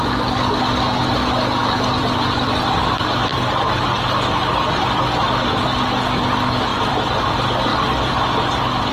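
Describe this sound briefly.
Aquarium water circulating.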